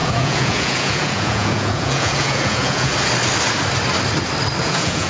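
Small fairground roller coaster car rolling past on its tubular steel track, a steady rolling rumble over the general din of the fair.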